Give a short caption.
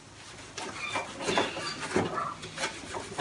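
Sponge rubbing at a burn mark on the stainless steel lid panel of a barbecue, in quiet, uneven scrubbing strokes.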